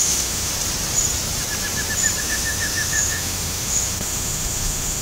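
A faint bird call: a quick run of about a dozen short, evenly spaced notes, each rising slightly, lasting under two seconds. It sounds over a thin high hiss, with a couple of soft ticks at the start and near the end.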